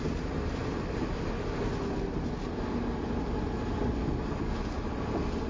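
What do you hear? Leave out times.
Inside the cab of a VW Worker 15-180 4x4 army truck at highway cruising speed: a steady diesel engine drone mixed with tyre and road rumble and wind noise.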